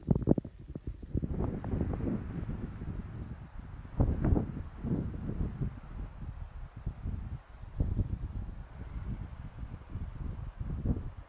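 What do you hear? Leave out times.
Low rumbling and irregular bumps on a handheld phone microphone carried along a hiking trail, the sound of handling and walking.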